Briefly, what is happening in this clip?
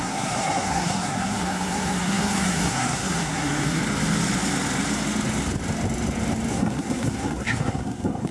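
Fendt 924 tractor's engine running under way as it tows a Rolland trailer across maize stubble and pulls away. A steady whine wavers slightly in pitch above the engine note.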